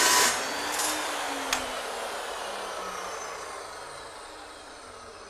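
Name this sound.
chop saw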